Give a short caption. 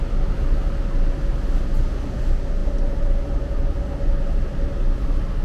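Indoor shopping-mall ambience.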